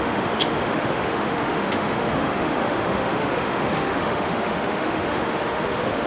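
Steady rush of a nearby glacial river, with a few faint clicks on rock, one sharper about half a second in.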